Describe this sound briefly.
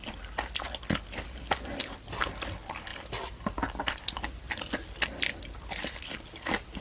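Close-miked chewing of food: a dense, irregular stream of wet mouth clicks and smacks.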